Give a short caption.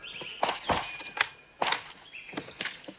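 Pistol shots on an outdoor shooting range.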